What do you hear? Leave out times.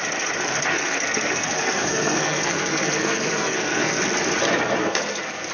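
A small-diameter spindleless log core veneer peeling machine running steadily, a dense rattling machine noise.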